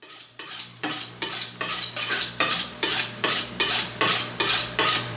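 A knife blade being drawn quickly down a honing steel, alternating sides, in short even strokes about three a second. The strokes are faint at first and settle into a steady rhythm about a second in.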